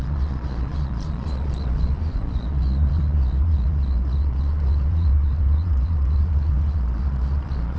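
Wind rumbling on the microphone, with a faint high tick about three times a second from a spinning reel being cranked to retrieve a jig. The rumble grows heavier about three seconds in.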